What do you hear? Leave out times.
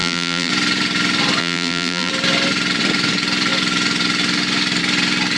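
Engine of a well-drilling rig running steadily at a constant speed, turning the drill pipe down into the borehole.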